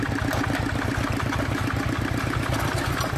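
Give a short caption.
Single-cylinder Dongfeng diesel engine of a walk-behind hand tractor running steadily at low speed, with a rapid, even firing beat while the tractor is driven along.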